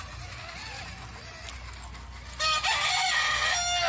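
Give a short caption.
Chickens cluck faintly.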